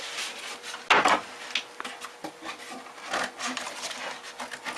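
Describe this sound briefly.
Cardboard and tape being handled and trimmed with a utility knife.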